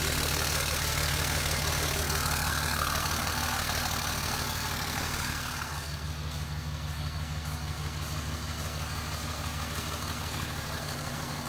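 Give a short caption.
Third-generation Dodge Ram pickup's engine idling steadily, with an even, fast pulse throughout.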